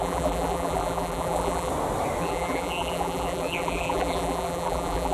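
Gusty wind blowing steadily across the microphone and through the surrounding trees, with a few faint high chirps in the middle.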